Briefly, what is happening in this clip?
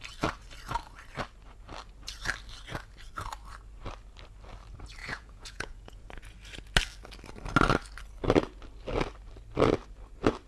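Hollow clear ice being bitten and chewed into a close microphone.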